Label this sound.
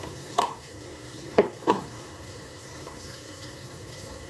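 faucet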